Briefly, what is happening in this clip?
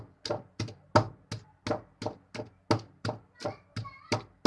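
Wooden pestle pounding ginger and green chilies in a stone mortar.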